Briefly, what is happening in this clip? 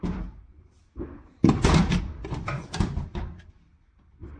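Green plastic sheep and goat drinking bowls being handled and knocked against a shelf: irregular knocks and thuds.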